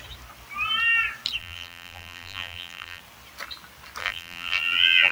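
A cat meowing twice, about four seconds apart, each call short and rising then falling in pitch.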